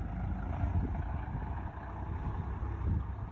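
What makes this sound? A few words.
bus engine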